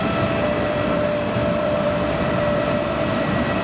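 Steady jet whine over a broad rumble from aircraft machinery on an airport apron.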